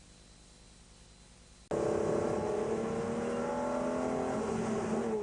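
Aston Martin DB9's V12 engine, faint and steady at first. About one and a half seconds in it cuts to a loud pull under acceleration, heard from inside the cabin, with the pitch rising slowly. Near the end the pitch steps down and then holds steady.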